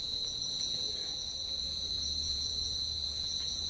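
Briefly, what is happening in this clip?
Steady chorus of crickets and other insects chirping, several high-pitched trills layered together without a break.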